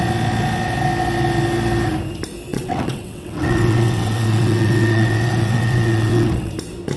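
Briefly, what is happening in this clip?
Industrial rotating-head template sewing machine running at speed with a steady hum.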